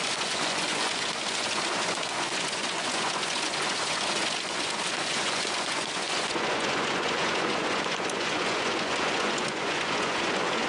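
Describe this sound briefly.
Hail mixed with heavy rain pelting wet pavement: a dense, steady patter of small stones striking the ground.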